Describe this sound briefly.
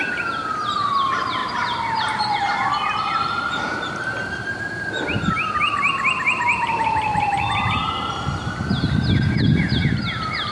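Emergency vehicle siren on a wail pattern.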